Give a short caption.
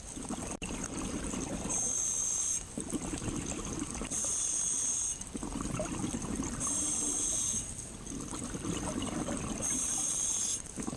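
Scuba diver breathing through a regulator underwater.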